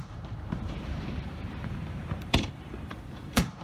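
Aerial fireworks shells bursting: three sharp bangs, one right at the start, one about two and a half seconds in and one about three and a half seconds in, over a steady low rumble.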